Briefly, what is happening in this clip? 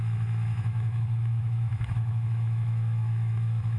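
Suzuki SV650's V-twin engine heard onboard, with wind rushing over the microphone.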